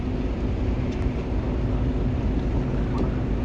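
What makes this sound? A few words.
car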